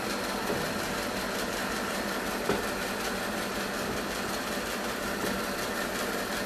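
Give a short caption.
Bandsaw running steadily with its motor hum.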